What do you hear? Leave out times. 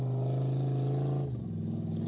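Jeep Wrangler YJ's swapped 6.0-litre LS V8 with headers, working through deep water.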